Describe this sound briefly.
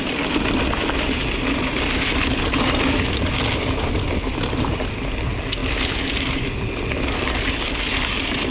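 Wind rushing over the microphone of a mountain bike ride, with a few sharp knocks and rattles from the bike over the rough trail.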